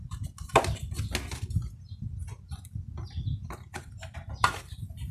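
Plastic clicks and knocks from a DH48J counter's housing and a black plastic mounting panel being handled and pushed together, with two louder clacks, one about half a second in and one near the end, over a low steady rumble.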